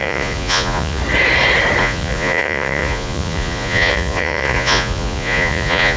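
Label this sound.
breathing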